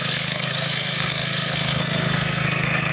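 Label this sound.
power weeder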